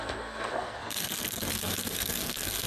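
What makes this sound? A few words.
rustling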